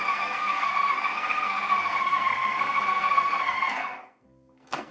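Food processor motor running at full speed, mixing vital wheat gluten and wet ingredients into a dough with its plastic blade, its pitch sagging slightly midway. It is switched off about four seconds in and spins down with a falling pitch, followed by a short knock near the end.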